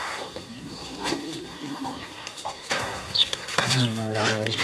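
Domestic chickens clucking, with small birds chirping briefly now and then.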